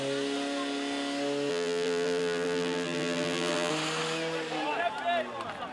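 The petrol engine of a portable fire pump runs steadily at high revs, pumping water through the attack hoses. About four and a half seconds in, its pitch sags slightly, and people shout over it near the end.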